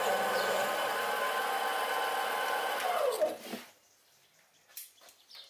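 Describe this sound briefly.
Sieg SC3 mini lathe running through a light turning cut on a 1/4 inch silver steel pin, a steady machine whine with several steady tones.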